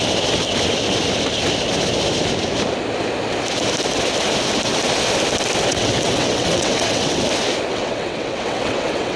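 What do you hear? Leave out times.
Wind rushing over the microphone of a moving vehicle, with a low steady engine hum underneath.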